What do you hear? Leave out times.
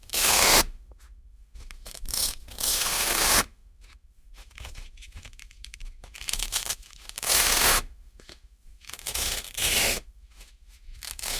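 Round hook-and-loop (Velcro) discs being peeled off and pressed onto a Velcro-covered board.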